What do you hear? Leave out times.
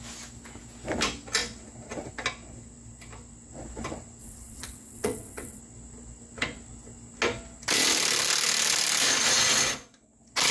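Cordless impact wrench hammering on a front-axle suspension bolt to break it loose, in three bursts.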